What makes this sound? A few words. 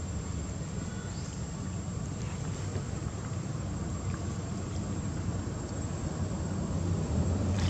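vehicle engine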